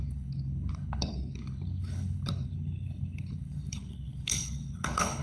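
Dry grey clay being bitten and crunched: a faint click about half a second in, then a quick run of sharp, loud cracks from about four seconds in.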